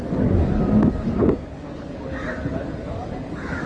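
Cricket ground ambience with a crowd murmur: two sharp knocks about half a second apart, about a second in, as the delivery is played, then crows cawing several times over the crowd.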